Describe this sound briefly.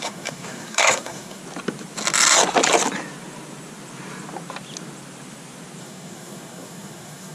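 Hands working the battery out of a crashed foam-board RC plane after its motor and speed controller shorted: three short scraping, ripping sounds.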